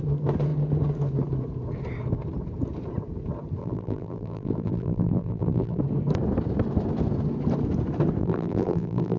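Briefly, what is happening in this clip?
Mountain coaster (Rodelbahn) sled running along its metal rail track: a steady rolling rumble and low hum from the wheels, with many small rattling clicks.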